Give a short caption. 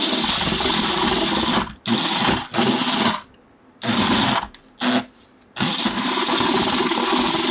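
Small electric motor of a battery-powered toy skateboard whirring.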